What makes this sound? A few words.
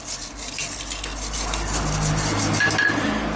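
salt grinder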